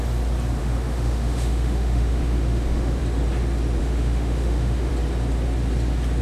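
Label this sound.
refrigeration unit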